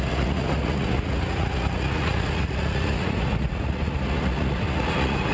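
Sodi RT8 go-kart engine running steadily at speed, heard from an onboard camera mounted on the kart.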